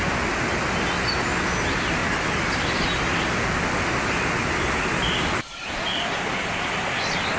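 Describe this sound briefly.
Waterfall rushing steadily over rocks.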